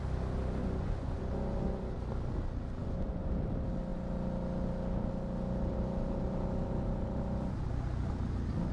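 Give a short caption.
2008 Harley-Davidson Night Rod Special's V-twin engine running under way.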